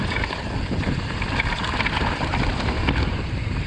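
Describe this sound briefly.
Wind buffeting the microphone of a camera on a moving ride, a continuous rumbling rush with no clear engine note.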